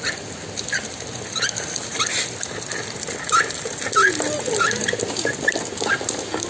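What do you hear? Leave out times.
Stray cats eating food off the pavement close up: a run of short, wet chewing and smacking clicks.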